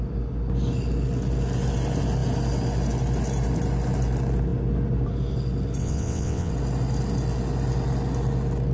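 Dry rice grains poured into a rice cooker's non-stick inner pot, a hissing patter of grains landing on grains, in two pours: aromatic white rice from about a second in, then brown aromatic rice after a short pause around five seconds.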